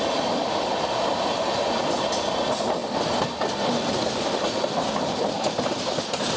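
Two passenger trains passing each other on adjacent tracks, heard from an open coach door: a loud, steady rush of steel wheels on rail, with scattered clicks of wheels over rail joints.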